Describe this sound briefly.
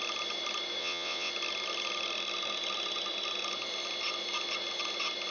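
Old 8 GB hard drive running with its cover off: a steady high whine from the spinning platter and spindle motor, with irregular clicking and chatter from the read/write head arm as it is pushed about with a toothpick while the drive keeps trying to copy files.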